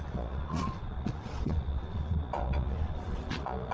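Scattered clinks and knocks of metal being handled around an engine hanging from a shop engine hoist, with the sharpest knock about halfway through, over a low steady background.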